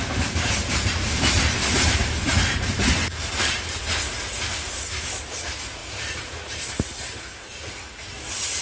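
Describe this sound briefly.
Freight train of open gondola wagons rolling past at close range: steady wheel-on-rail noise with repeated clacks as the wheelsets cross rail joints.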